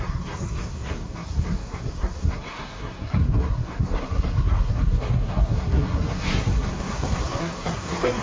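Steam-hauled train running past, its wheels clicking over the rail joints above a low rumble, louder from about three seconds in.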